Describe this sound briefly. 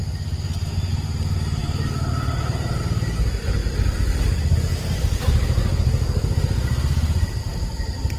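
Outdoor ambience.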